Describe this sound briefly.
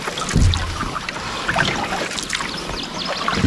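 Canoe moving over a lake: water splashing, dripping and lapping against the hull as it is paddled.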